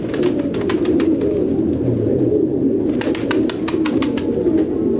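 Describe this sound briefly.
A flock of fancy pigeons cooing continuously, many coos overlapping into a steady low burble. Stretches of rapid fine clicking come and go over it.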